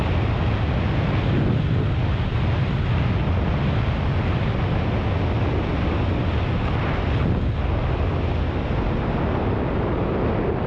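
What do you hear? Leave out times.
Steady wind rushing and buffeting over a helmet chin-mounted camera while riding a Kawasaki Ninja 400 at speed, with the bike's parallel-twin engine running underneath.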